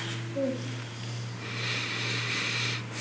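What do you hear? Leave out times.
A man breathing close to a microphone.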